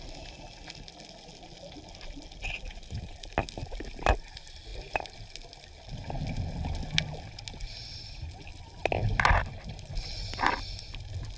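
Underwater sound picked up by a diver's camera: a muffled low rumble of water with scattered clicks and short gurgling bubble bursts, the strongest about two-thirds of the way through.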